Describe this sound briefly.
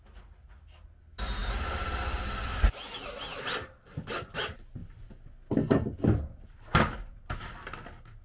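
A rainfall shower head running.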